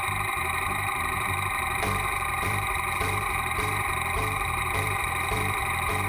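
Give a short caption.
Triumph motorcycle engine idling steadily.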